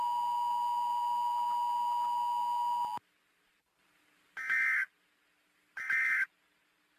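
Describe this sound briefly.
Emergency Alert System test signal.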